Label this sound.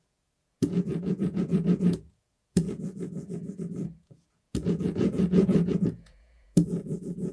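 ink brayer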